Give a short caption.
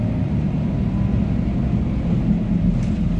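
Scania OmniLink CK230UB city bus heard from the passenger cabin while driving: a steady engine and drivetrain rumble, with faint whine from the ZF 5HP504C automatic gearbox, under the loud noise of the air conditioning.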